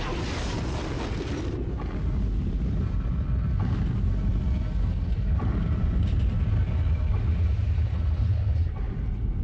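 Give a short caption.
Deep steady rumble with metal creaking and clanking, the sound of drilling-rig pipework and well equipment under strain.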